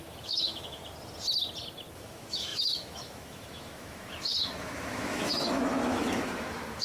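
A bird chirping repeatedly, short high chirps about once a second, over a steady outdoor background hiss. About four and a half seconds in, a rushing noise swells, peaks and fades away.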